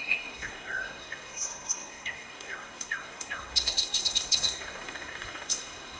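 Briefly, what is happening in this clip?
Nightingale singing.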